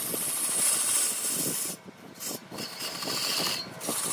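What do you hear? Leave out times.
Woodturning: a tool cutting and scraping a large redwood piece spinning on a lathe, a continuous hissing, rasping noise that breaks off and resumes many times.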